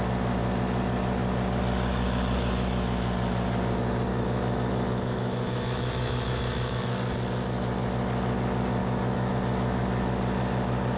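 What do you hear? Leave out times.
Small aircraft engine and propeller droning steadily in flight, heard from on board.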